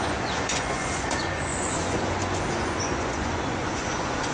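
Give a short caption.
Steady city street traffic noise with a low hum, broken by a few sharp knocks and clicks of equipment being handled and loaded.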